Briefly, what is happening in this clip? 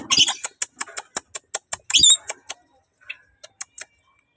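Rainbow lorikeet at close range.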